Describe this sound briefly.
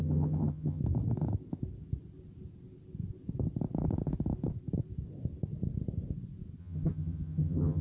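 Irregular muffled low thumps and rumbling with scattered sharp clicks, the handling noise of a hand-held camera microphone moving about in a tight space.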